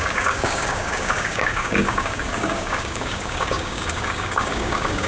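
Besan-battered fish pieces deep-frying in hot oil in a pan: a quiet, steady sizzle with scattered small pops and crackles.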